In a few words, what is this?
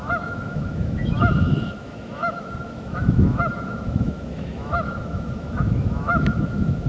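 goose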